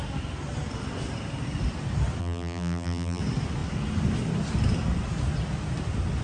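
Outdoor street ambience: a low, steady rumble, as of distant traffic, with no clear single event.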